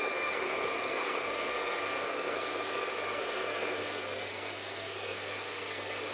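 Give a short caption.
Hair dryer running steadily.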